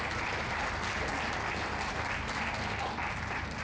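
Audience applauding, a dense patter of many hands clapping that eases off slightly near the end.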